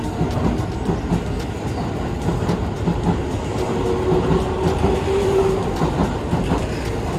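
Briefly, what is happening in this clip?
Keio 7000 series electric train moving along the track, its wheels clacking repeatedly over the rail joints.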